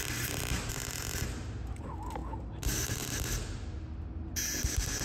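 MIG welder arc crackling in three short bursts of stitch welding on the thin sheet-metal underbody of a 1972 Toyota Corolla, the gun stopping between welds so the thin metal doesn't burn through. The first burst lasts over a second, the second under a second, and the third starts near the end.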